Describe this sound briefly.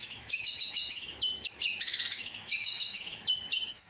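Long-tailed shrike (cendet) singing loudly and almost without pause, a rapid run of sharp chirps and chatter that mimics the calls of fighting sparrows.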